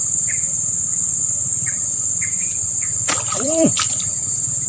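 Steady high-pitched buzz of crickets, with a few faint short chirps. About three and a half seconds in, a hooked fish splashes at the water's surface as the pole lifts it, together with a short vocal exclamation.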